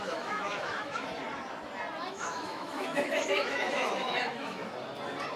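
Indistinct chatter of many people's voices overlapping at a steady level, a crowd of onlookers talking among themselves in an echoing hall.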